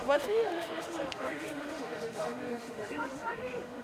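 Indistinct chatter of several people talking at once, voices overlapping, a little louder in the first second.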